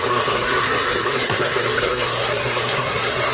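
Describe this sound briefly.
Vitamix blender motor running steadily, churning a thick emulsified vinaigrette.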